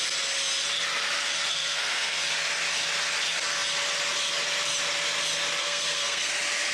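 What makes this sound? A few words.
angle grinder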